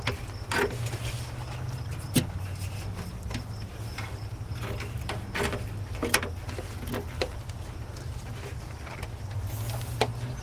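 Scissors snipping plastic window screen and hands working the mesh over river stones: a scatter of short, sharp clicks and rustles, over a steady low background hum.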